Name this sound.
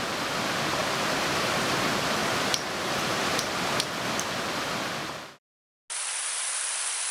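noise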